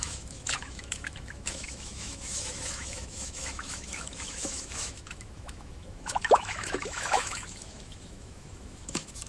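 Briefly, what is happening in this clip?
Water trickling and sloshing, broken by short splashes at uneven intervals.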